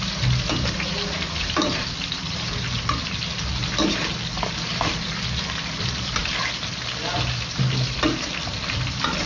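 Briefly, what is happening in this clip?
Squash shoots sautéing in a hot pan with tomato and shrimp paste, a steady sizzle, with occasional clicks of the stirring utensil against the pan.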